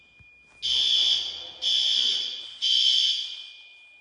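Fire alarm horns (System Sensor L-series horn strobes) sounding the temporal-three evacuation pattern: three blasts about a second apart, then a pause.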